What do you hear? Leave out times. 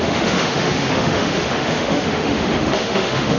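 Container wagons of a freight train rolling past steadily, their wheels clicking over the rail joints in a continuous clickety-clack.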